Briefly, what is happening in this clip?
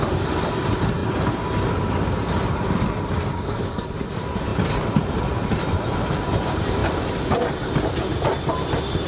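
A train rolling along the track.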